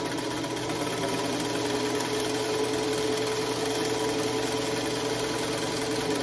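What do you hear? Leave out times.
Electric sewing machine running steadily as it stitches a quarter-inch seam in quilt fabric strips.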